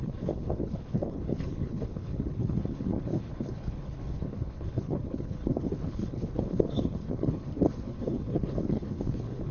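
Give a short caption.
Road and engine noise heard inside a car's cabin while driving in slow traffic: a steady low rumble with a constant rough crackle over it.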